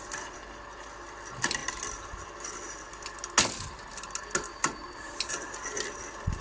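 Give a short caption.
Stones clacking and knocking against each other as they are loaded into a builder's bulk bag, over a steady motor hum.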